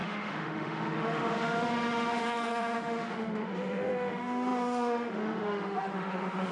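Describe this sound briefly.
Several four-cylinder short-track race cars running laps on an asphalt oval. The pitch of their engines rises and falls in repeated waves as the cars accelerate and pass through the turns.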